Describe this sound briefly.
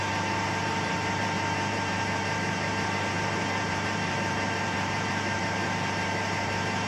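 Small metal lathe running steadily with a motor whine while turning a small pin down to size.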